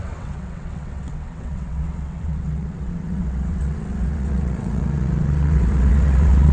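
Low, steady engine rumble of a motor vehicle running nearby, growing louder over the second half. A few small clicks near the start, from the zipper slider and suitcase being handled.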